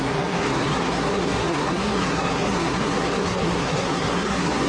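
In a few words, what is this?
printing press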